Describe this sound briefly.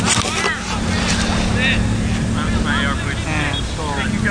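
Scattered distant shouts and calls from soccer players and sideline spectators over a steady low hum, with a few sharp knocks along the way.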